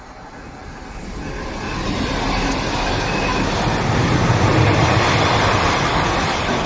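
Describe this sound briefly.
Freight train of hopper wagons approaching and passing at speed, its wheels rumbling on the rails.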